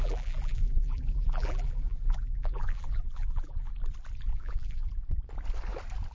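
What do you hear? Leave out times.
Several splashes of water as a hooked perch thrashes at the surface beside the paddleboard while being played on ultralight spinning tackle, over a steady rumble of wind on the microphone.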